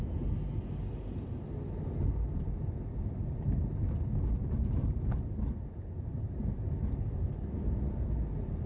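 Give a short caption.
Steady low rumble of a car driving through city traffic.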